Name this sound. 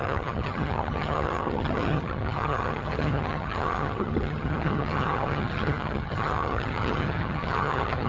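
paddle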